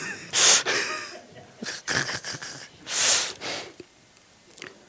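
A few soft breaths close to a microphone during a pause in speech, each about half a second long, fading out near the end.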